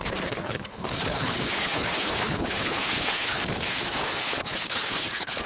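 Loud wind buffeting the phone's microphone as it rides a roller coaster at speed, a dense rushing roar that swamps everything else. There is a short dip just before the rush takes hold about a second in.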